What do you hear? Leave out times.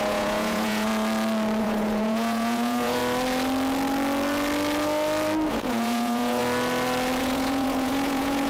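Race car engine, loud from inside the bare, roll-caged cabin, pulling under load with its pitch climbing slowly.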